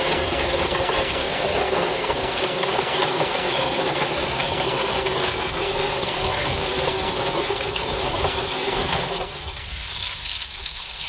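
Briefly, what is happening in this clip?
Yardbird electric chicken plucker running steadily.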